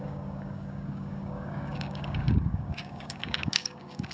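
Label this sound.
engine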